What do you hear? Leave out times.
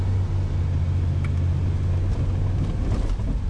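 SUV driving across sand, heard from inside the cabin: engine and tyre noise make a steady low drone.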